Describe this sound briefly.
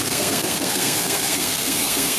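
Model trains running on a layout: a steady rolling whirr and hiss, with indistinct voices in the background.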